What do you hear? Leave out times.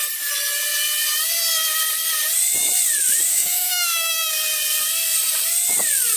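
Angle grinder with an abrasive disc running against a rusty steel ax head to strip it to bare metal. Its whine sags and recovers as the disc is pressed into the steel.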